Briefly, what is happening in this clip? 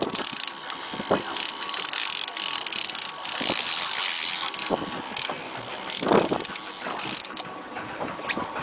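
Heavy fishing reel clicking irregularly as line is reeled in and a big hooked fish pulls it back out against the drag.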